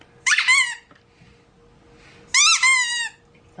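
A squeaky ball dog toy is squeezed by hand and gives two short bursts of loud, high squeaks, about half a second in and again about two and a half seconds in.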